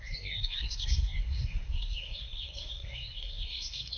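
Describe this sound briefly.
Dawn chorus: many birds singing and chirping at once, in overlapping trills.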